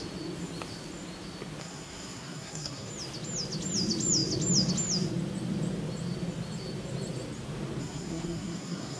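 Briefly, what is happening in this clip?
A bird singing.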